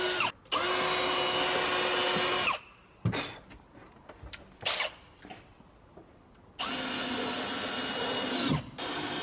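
Cordless drill-driver running in short bursts of a steady whine, a second or two each, driving screws to fit a hinge to a plywood lid. In the quieter gap between the first and last bursts there are a few knocks and clicks.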